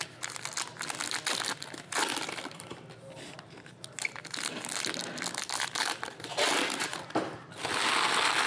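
Foil trading card pack wrappers crinkling and crumpling as packs are handled and torn open, with a longer, louder rustle about seven and a half seconds in.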